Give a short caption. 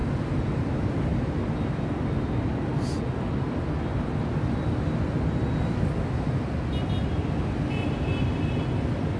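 Steady drone of city street traffic, cars and motorbikes blending into one continuous rumble heard from high above the street.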